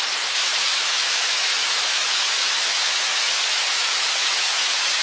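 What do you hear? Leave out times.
River water rushing steadily over shallow rapids, a constant even hiss with no change in level.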